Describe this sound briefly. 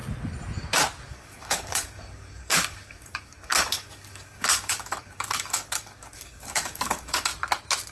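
Knife blade stabbing into a plastic water bottle.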